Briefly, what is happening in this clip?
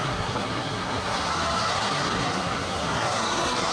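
Road traffic: cars and pickups idling and rolling through a gate checkpoint.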